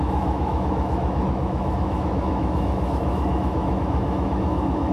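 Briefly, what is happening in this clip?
Sotetsu 20000 series electric train running, driven by a Hitachi hybrid SiC VVVF inverter. A faint inverter whine rises in pitch as the train accelerates.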